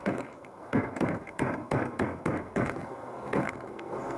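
Repeated knocks on the PVC pipe fittings of a kayak shade frame, about a dozen sharp blows at an uneven two to four a second, fewer toward the end, as the shade top is worked loose from its pivot bushing.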